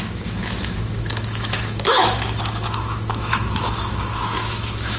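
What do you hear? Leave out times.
Small containers being handled, opened and tipped over a glass bowl of slime.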